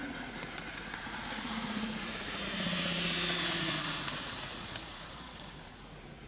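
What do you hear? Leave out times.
Small motor of an N-gauge model electric locomotive (KATO EF81 300) running on plastic track: a faint whine with wheel and rail hiss and a few light clicks, growing louder as it nears.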